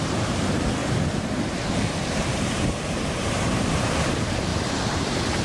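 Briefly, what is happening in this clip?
Ocean surf breaking and washing up a sandy beach in a steady rush, with wind buffeting the microphone.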